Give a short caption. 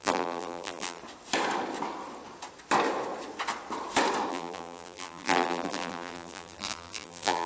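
A tennis rally on an indoor court.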